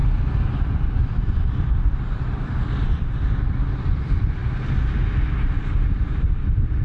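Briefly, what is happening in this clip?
Krone Big X 680 self-propelled forage harvester running under load while chopping maize: a steady machine drone with a hum over a broad rumble.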